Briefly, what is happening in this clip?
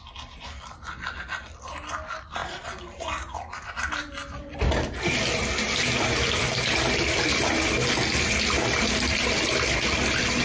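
A manual toothbrush scrubbing faintly.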